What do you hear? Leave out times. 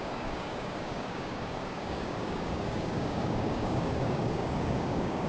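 Ocean surf on a sandy beach.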